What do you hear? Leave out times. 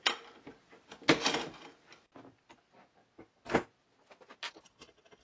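Aluminium extrusions and small metal fittings handled and set against each other on a workbench during assembly: irregular light clicks and taps, with a few louder knocks.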